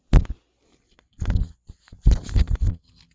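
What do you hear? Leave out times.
Plastic Lego bricks being handled.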